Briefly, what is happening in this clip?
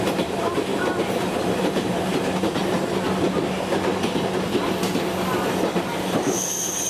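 Fukui Railway Series 880 electric railcar running, heard from the driver's cab.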